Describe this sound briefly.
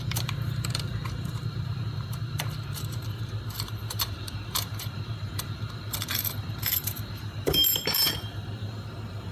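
Metal clinking and a chain jangling as a motorcycle engine's timing chain and sprockets are handled. Several sharp, loud clinks are spread through, over a steady low hum.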